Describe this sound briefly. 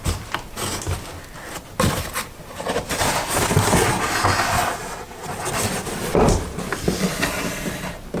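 Cardboard boxes being handled on a wooden floor.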